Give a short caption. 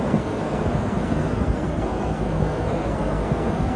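Steady low rumble of a moving vehicle, engine and road noise with no distinct events.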